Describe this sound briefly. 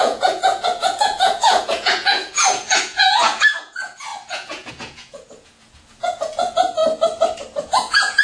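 A Parson Russell terrier puppy giving a long run of rapid, high-pitched yips and whines, the calls sliding up and down in pitch.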